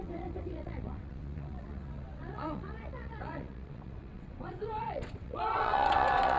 Chiang Kai-Shek Memorial Hall, Taipei City - Labor protests
Shouting slogans, Labor protests, Lost shoe incident, Binaural recordings, Sony PCM D50 + Soundman OKM II